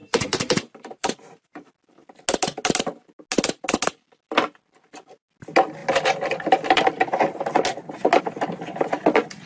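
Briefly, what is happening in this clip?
Thin wooden strips knocked and clattered against a wooden frame while they are fitted and clamped: an irregular string of sharp clicks and knocks.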